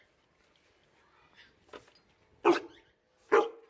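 Siberian husky giving two loud, short barks about a second apart near the end, excited for a raw chicken paw treat held out to it.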